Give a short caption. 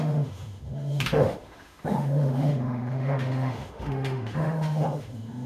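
Boxer dogs growling at each other in long, low, sustained growls with short breaks, cut by a few sudden sharp sounds.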